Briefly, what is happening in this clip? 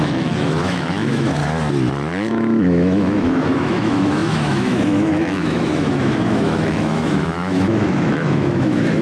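Several motocross bikes racing at once, their engines revving up and falling back again and again as the riders work the throttle.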